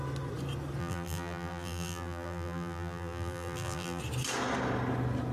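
Handling noise from a small circuit board and its plastic casing being turned over in the hands: light clicks, then a loud rubbing rasp about four seconds in that fades over a second, over a steady low hum.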